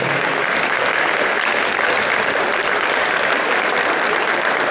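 Audience applauding: many hands clapping at once, holding steady.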